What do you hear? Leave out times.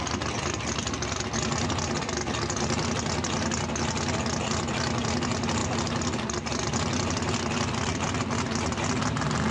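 Drag racing car engine running loud.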